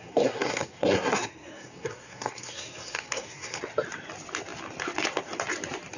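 Paper packing wrapping rustling and crinkling as hands pull it out and unfold it, with a dense run of crackles in the first second and a half, then scattered crackles.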